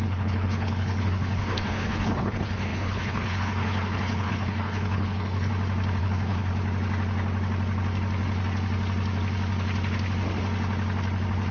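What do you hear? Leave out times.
John Deere tractor engine running at a steady pace while pulling a corn planter across the field, a constant low drone.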